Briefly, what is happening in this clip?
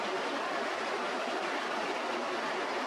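Steady rushing of running water.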